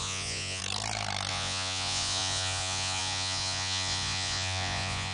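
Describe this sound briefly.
Eicher 557 tractor's three-cylinder diesel engine running steadily under heavy load as it drags two disc harrows through deep soil.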